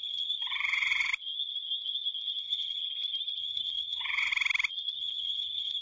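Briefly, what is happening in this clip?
Gray tree frog calling: six short, loud trills at irregular spacing, with fainter trills from other gray tree frogs in between. A steady high-pitched drone runs underneath.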